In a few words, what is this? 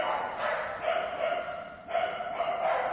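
dog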